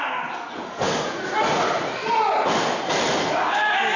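A thud on a wrestling ring's canvas mat about a second in, with shouting voices around it.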